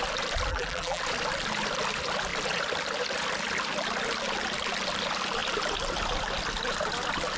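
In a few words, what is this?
stream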